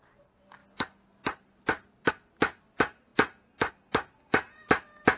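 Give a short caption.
Claw hammer striking the spine of a kitchen knife to drive the blade through a whole snook's backbone.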